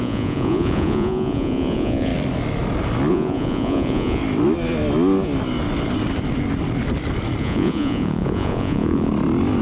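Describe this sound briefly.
Yamaha 450 motocross bike's four-stroke single-cylinder engine, heard from on the bike, revving up and falling off again and again as the rider accelerates, shifts and brakes around the dirt track.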